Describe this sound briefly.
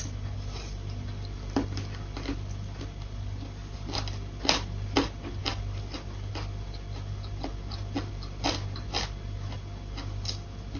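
Close-miked mouth sounds of a person eating rice and chicken soup by hand: soft chewing with scattered sharp lip smacks and clicks. A steady low hum runs underneath.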